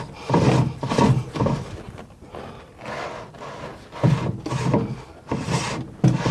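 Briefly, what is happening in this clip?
Plastic filter housing of a Manor Trio water filter system being twisted on by hand.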